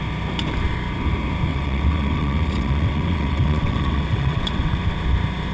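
Electrofishing boat's motor running with a steady low drone while a dip net works the water alongside, making uneven low sloshing bumps. Two brief sharp clicks come about half a second in and near the end.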